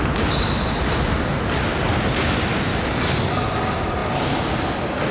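Basketball game on a wooden gym floor: a ball bouncing and players' feet knocking and sneakers squeaking briefly on the floor, echoing in the hall.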